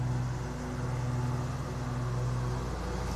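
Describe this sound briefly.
Lawn mower engine running steadily.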